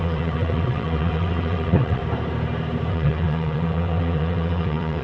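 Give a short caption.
Hyundai Robex 300LC excavator's diesel engine running steadily under load, with a hydraulic whine rising and fading as the boom lifts and swings the loaded bucket.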